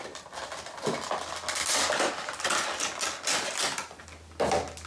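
Cardboard Funko Pop box and the figure's clear plastic wrap being handled as the figure is slid out: irregular rustling and crinkling with light clicks and taps.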